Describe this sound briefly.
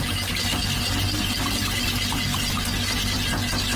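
Wooden spoon stirring and scraping a hot mixture of melted margarine, coconut milk and sugar in an aluminium wok, the mixture simmering with a steady crackling hiss as the sugar melts.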